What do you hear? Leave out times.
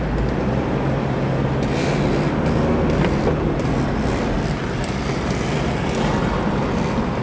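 Trials motorcycles' single-cylinder engines running alongside a moving car, heard from inside the car's cabin over the car's own engine and road noise.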